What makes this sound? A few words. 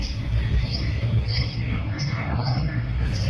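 bird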